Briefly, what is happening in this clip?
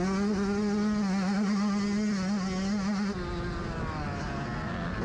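Yamaha YZ125 two-stroke single-cylinder motocross engine under riding load, heard from on the bike.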